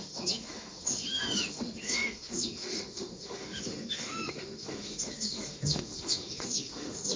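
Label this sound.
cow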